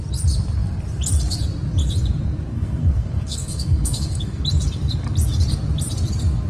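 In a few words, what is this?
animal calls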